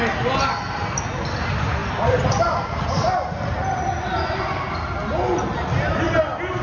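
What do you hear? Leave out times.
Indoor youth basketball game: a ball bouncing on the hardwood court and sneakers squeaking as players run, over a din of voices from players and spectators echoing in the large gym.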